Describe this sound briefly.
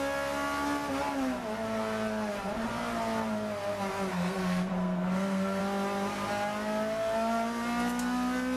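Racing car's engine heard from inside the cabin at full effort.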